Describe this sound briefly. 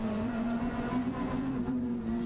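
Citroën C2 R2 Max rally car's engine heard from inside the cabin at full stage pace. The engine note climbs and falls over and over, with sudden jumps in pitch at each gear change.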